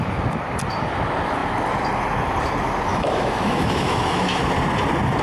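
Street traffic noise, with a cab-over dump truck's engine and tyres growing louder as it passes close by in the second half.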